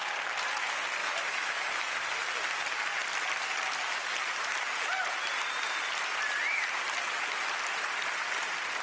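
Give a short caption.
Large auditorium audience giving a standing ovation, steady dense applause with a few cheers rising above it.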